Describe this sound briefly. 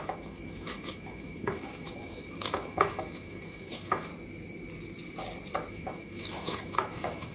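A hand kneading and pounding stiff urad dal pappadam dough in a glass bowl: irregular soft squishes and taps of the dough and hand against the glass, working the dough until it softens.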